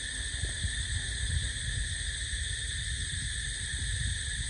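Steady, high-pitched droning of insects in chorus, cutting in abruptly, with an uneven low rumble underneath.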